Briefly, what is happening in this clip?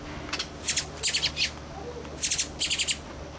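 Goldfinch nestlings begging in the nest.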